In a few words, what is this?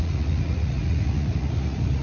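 machinery drone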